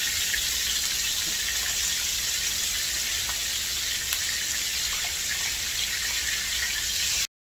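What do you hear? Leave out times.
Snakehead fillets frying in butter and olive oil in a frying pan.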